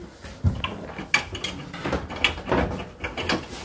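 Hotpoint NSWR843C washing machine running partway through its cycle: a low hum with several irregular clicks and knocks.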